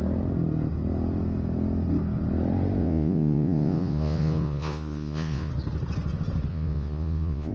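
Motorcycle engine running, heard from the rider's own bike, with a few sharp clattering strikes about halfway through as motorcycles ahead crash and hit the road. A single sudden loud crack that dies away comes near the end.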